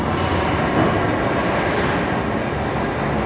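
Timber yard machinery running: a steady industrial rumble with a few faint knocks.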